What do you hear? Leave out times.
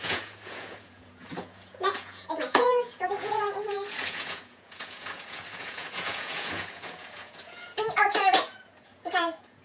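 A bag being handled and rummaged through while it is packed, its fabric rustling, with short stretches of a girl's voice between the rustles.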